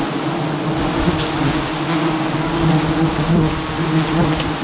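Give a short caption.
A swarm of giant honeybees (Apis dorsata) buzzing in a steady hum around their comb, stirred up as the comb is cut away. A few light knocks.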